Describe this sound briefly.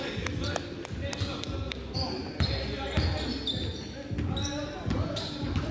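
Basketball game sounds in a reverberant gym: the ball bouncing on the hard floor in repeated thuds, sneakers squeaking in short high chirps, and players' indistinct voices calling out.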